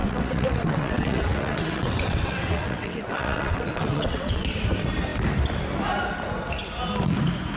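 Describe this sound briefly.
Futsal ball being kicked and bouncing on a sports hall floor: a scatter of sharp knocks, with players' and spectators' voices calling out in the hall.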